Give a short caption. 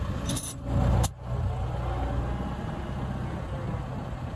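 Massey Ferguson 6455 tractor's four-cylinder diesel engine running.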